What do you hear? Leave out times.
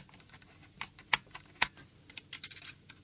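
Irregular small clicks and taps of hands and a small screwdriver working inside an open plastic RC transmitter case, as the newly fitted gimbals' screws are nipped up and the wiring is handled.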